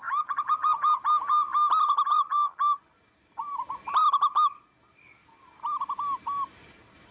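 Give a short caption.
Zebra doves (perkutut) cooing.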